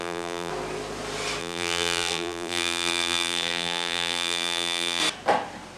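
Cordless drill with a screw-fixing bit driving a screw into a wooden door frame, its motor whining in two spells, the second longer. A sharp knock follows near the end.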